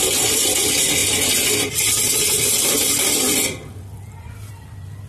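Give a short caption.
Wire whisk stirring water in a stainless steel bowl, its wires rattling and scraping against the metal as agar agar powder and sugar are mixed in.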